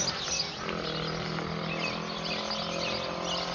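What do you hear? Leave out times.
Outdoor ambience: a steady low hum.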